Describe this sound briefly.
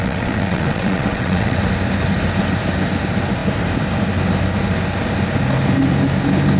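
A diesel railcar idling at the platform with a steady low engine hum.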